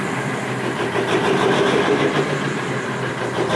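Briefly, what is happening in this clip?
Large mining haul truck's diesel engine running close by, a steady heavy hum.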